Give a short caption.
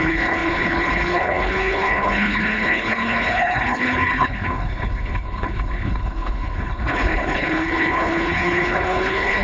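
Race car engine heard from inside the cabin, run hard through the gears. Its pitch climbs in each gear and drops back at each upshift.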